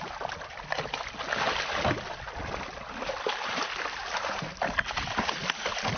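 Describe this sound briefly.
Water sloshing and splashing against the side of a small boat as a hooked fish is reeled up, with a busy run of short splashes and slaps.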